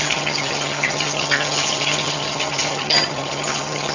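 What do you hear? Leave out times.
Whole peppers frying in hot oil in a pan: a steady sizzle with scattered small pops and crackles from water left on the peppers, over a steady low hum.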